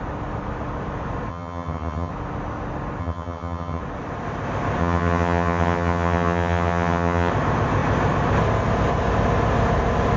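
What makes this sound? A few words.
engine room machinery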